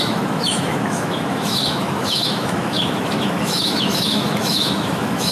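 Short, high-pitched chirps falling in pitch, about two a second and irregular, over a faint steady background hiss.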